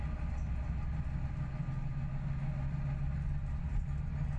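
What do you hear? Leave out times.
Volvo B9TL double-decker bus's six-cylinder diesel engine and drivetrain heard from the upper deck while under way: a steady, loud low drone that shifts in pitch and strength a couple of times as the bus changes speed.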